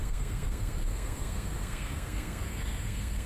北投行天宮, Beitou District, Taipei - birds
Taipei City, Taiwan, 8 November 2012